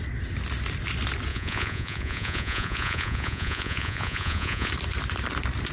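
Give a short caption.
Plastic Ziploc quart freezer bag crinkling and rustling in the hands as desiccant packets are pushed inside it, an irregular run of small crackles.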